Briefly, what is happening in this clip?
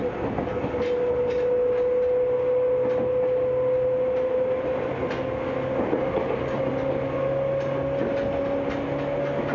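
Seibu 2000 series electric train accelerating away, heard from inside the carriage.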